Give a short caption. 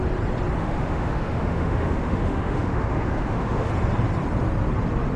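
Steady city street traffic noise: a continuous low rumble of cars and other vehicles passing.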